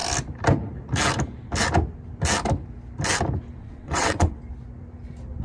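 Hand socket ratchet clicking through repeated back-and-forth strokes as it snugs a bolt into a rivnut. About eight rasping strokes come roughly every half second, with a pause before one last stroke near the end.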